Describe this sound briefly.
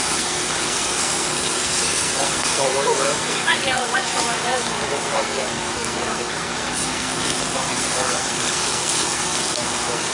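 Hamburger patties sizzling on a charcoal fire-pit grill.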